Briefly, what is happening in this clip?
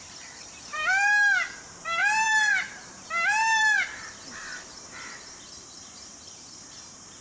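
Indian peacock calling: loud, arched honks in bursts of three, four bursts with pauses between. The later bursts open with a flatter, lower note.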